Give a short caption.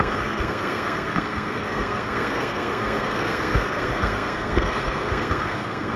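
Ski-Doo Expedition 900 ACE snowmobile cruising at a steady speed, its three-cylinder four-stroke engine a steady drone under heavy wind rush on the microphone. A few short thumps come through.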